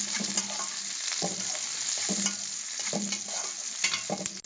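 Sliced onions sizzling in mustard oil in a steel pan, nearly browned, while a metal spatula stirs them and scrapes the pan in several strokes about a second apart.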